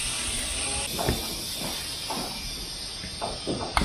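Compressed air hissing from an air chuck into a tire's valve stem as a large off-road tire is inflated to seat its bead. The hiss drops away about a second in, and several short knocks follow.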